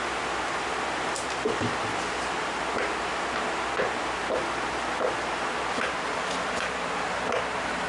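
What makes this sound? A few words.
cat tail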